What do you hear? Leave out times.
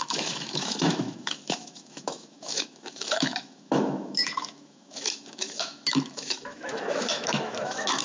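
Water poured from a plastic bottle into a glass, with many crackles and knocks from the plastic bottle and the glass being handled on the table.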